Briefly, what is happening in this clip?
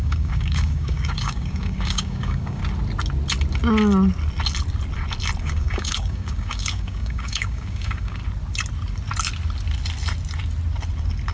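Close-miked chewing of a hamburger, with many small wet mouth clicks and soft crunches of bun and lettuce all through.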